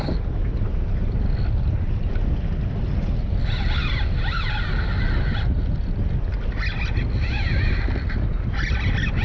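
Wind buffeting the microphone on a boat on open water, a steady low rumble and hiss. Three bursts of a high, wavering squeal come over it, each one to two seconds long, about four, seven and nine seconds in.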